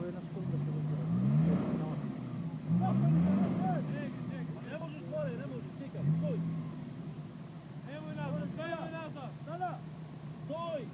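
Off-road 4x4's engine revving in three short bursts, rising in pitch each time, as it pulls through mud on a tow line, then running steadily at lower revs. From about halfway, people's voices call out over the engine.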